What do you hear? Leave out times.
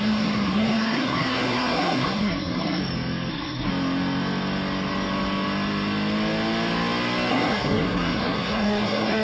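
Porsche Cayman GT4 Clubsport's flat-six engine under full throttle, heard from inside the cockpit. Its pitch climbs through the gears.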